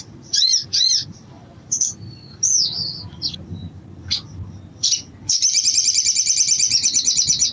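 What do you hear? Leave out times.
Male olive-backed sunbird singing.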